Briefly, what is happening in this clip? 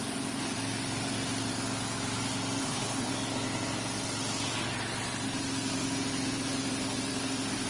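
Pressure washer running steadily: its engine or pump hum under the constant hiss of high-pressure water from a rotary surface cleaner on paving blocks.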